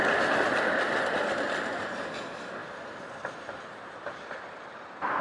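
Tatra T3 tram running past close by, its wheels rumbling on the rails with rapid clicking, then fading as it moves away with a few separate clicks. Near the end the rail noise jumps back up suddenly.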